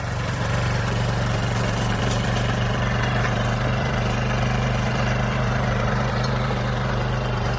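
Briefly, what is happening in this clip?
Small engine of a walk-behind cultivator running steadily under load as its furrowing attachment cuts through the soil.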